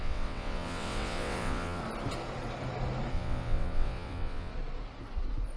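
City road traffic with a bus running past, a broad rush swelling about a second in and a steady low engine hum in the middle seconds.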